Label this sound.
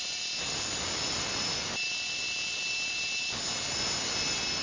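belt grinder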